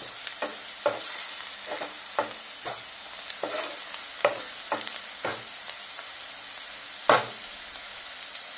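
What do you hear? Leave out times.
Chopped onions sizzling in hot oil in a nonstick kadai, now turning translucent.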